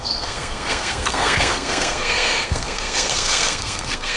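Hazel rods being worked by hand for a wreath: faint rasping scrapes and small clicks and creaks of the wood as the tapered ends are shaped and bent into place.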